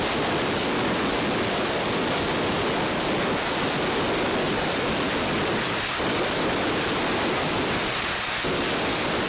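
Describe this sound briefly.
Mascletà firecrackers going off in a dense, continuous barrage, the bangs so close together that they merge into one steady noise.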